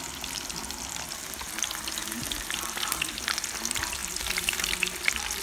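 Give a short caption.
Breaded pork cutlets (tonkatsu) deep-frying in hot oil.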